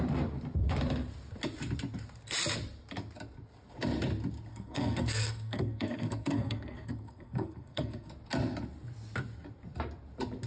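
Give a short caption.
Cordless drill driver working a socket on the rusted agitator bolt of a top-load washing machine. It runs in short stretches, among irregular knocks and clicks of the bit and tools against the plastic agitator.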